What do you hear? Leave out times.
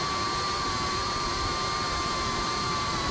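FPV racing quadcopter's brushless motors and propellers whining at a steady pitch with small wavers as the drone cruises low and fast, over a rush of propeller and wind noise.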